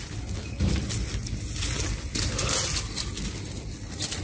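Scattered rustling and crinkling of leaves and twigs as two young monkeys climb about in a small potted tree, a little louder about halfway through.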